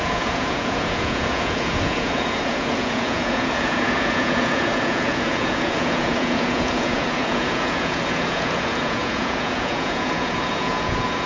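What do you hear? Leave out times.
Locomotive-hauled train with the Oya 31 clearance test car running past at a distance: a steady rolling rumble of wheels on rails with faint thin squealing tones.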